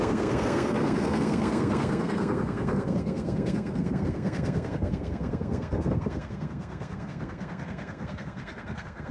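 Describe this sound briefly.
Steam locomotive working hard with a passenger train.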